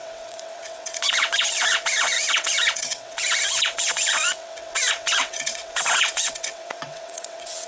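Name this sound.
TIG welder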